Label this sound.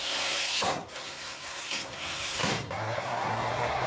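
bus window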